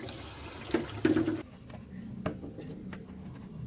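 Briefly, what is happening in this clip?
Metal spoon scraping and stirring a thick meat dish in a hot wok over a steady sizzle of oil, with several sharp scrapes.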